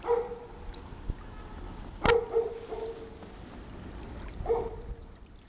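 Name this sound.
dog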